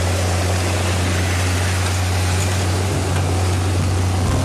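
Snow-grooming vehicle's diesel engine running steadily as it drives, loud and close as heard from on board, with a deep constant hum; the engine note shifts slightly near the end.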